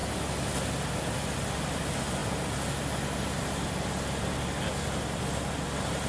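Steady outdoor city and construction-site din: traffic and machinery running, with a low steady hum underneath and no distinct separate events.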